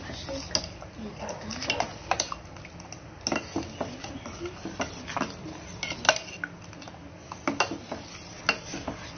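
Steel spoon stirring ragi porridge in a steel pot on the stove, scraping and clinking irregularly against the pot's sides and bottom, with one sharper clink about six seconds in. A steady low hum runs underneath.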